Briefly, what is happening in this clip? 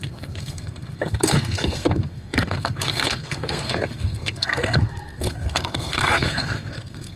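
Water sloshing and lapping around a small wooden boat, with many sharp knocks and clatter against the hull over a steady low rumble.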